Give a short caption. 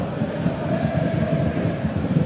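Football stadium ambience: a crowd of supporters singing and chanting steadily, with scattered shouts and occasional sharp thuds of the ball being kicked.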